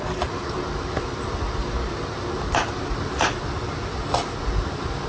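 Kitchen knife cutting broccoli florets on a cutting board, with three sharp clicks of the blade meeting the board less than a second apart near the middle.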